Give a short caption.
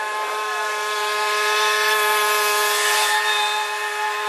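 John Deere X320 lawn tractor running steadily while mowing, a constant whine of evenly pitched tones.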